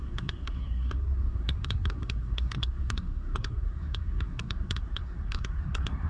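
Irregular sharp plastic clicks, about three a second, from the buttons of a toy RC car's handheld remote being pressed over and over, over a steady low rumble.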